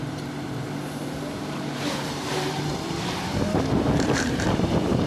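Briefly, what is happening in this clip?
Vehicle driving with a steady low engine hum.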